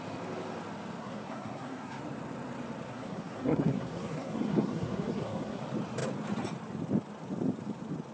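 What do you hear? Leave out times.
Farm tractor's diesel engine running steadily as it tows an earth scoop past.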